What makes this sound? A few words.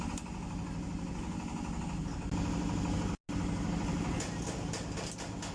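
motorcycle engine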